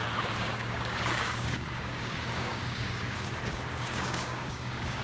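Small waves washing over the sand at the water's edge, with a steady low wind rumble on the microphone.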